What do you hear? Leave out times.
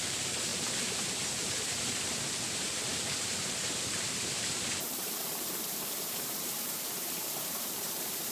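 Small waterfall pouring over rocks into a stream: a steady, loud rush of water.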